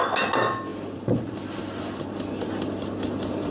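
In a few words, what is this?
flour sieve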